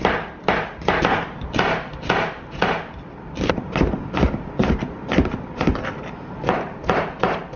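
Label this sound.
knife chopping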